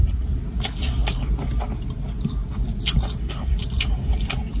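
A person chewing mouthfuls of Chinese takeout, with faint, irregular wet clicks and small crunches, over a low steady hum.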